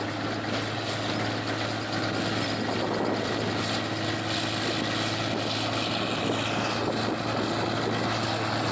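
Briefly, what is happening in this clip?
Heavy diesel machinery running steadily, with a constant low engine hum under a dense mechanical din.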